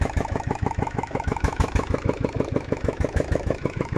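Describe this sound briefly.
A 16 HP Petter diesel engine running steadily at idle with an even, rapid train of firing beats.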